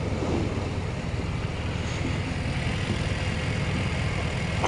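BMW motorcycle engine idling steadily, with a brief sharp click near the end as the rider's boot works the gear lever.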